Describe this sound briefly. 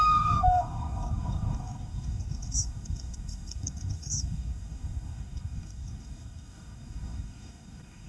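Common loons wailing to each other.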